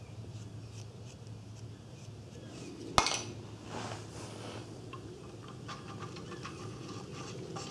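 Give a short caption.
Small metal clinks and scraping as anti-seize-coated steel studs are handled and threaded by hand into a catalytic converter's rusty cast flange.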